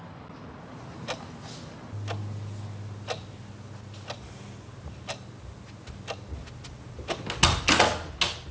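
Clock ticking about once a second over a steady low hum. Near the end comes a louder, quick cluster of knocks and rattling.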